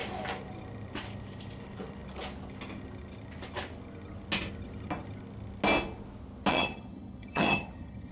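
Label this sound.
hammer on anvil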